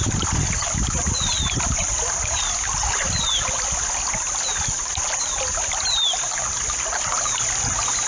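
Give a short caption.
Shallow river water lapping and rippling over a pebble bed, with gusts of wind rumbling on the microphone, a steady high insect buzz, and a bird repeating short falling chirps.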